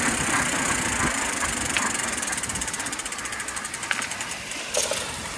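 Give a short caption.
Riding a bicycle along city streets: a steady rumble of tyres on the road with light rattles and a few clicks.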